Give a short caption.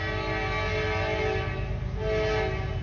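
Diesel freight locomotive's air horn sounding a series of long and short blasts as it approaches and crosses the road, over the rising rumble of its engine.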